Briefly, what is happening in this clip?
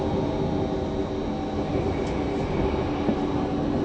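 Bombardier Flexity Outlook C low-floor electric tram running on the track, heard from on board.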